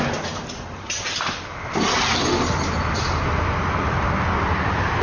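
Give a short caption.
A metal door creaking briefly as it is pushed open.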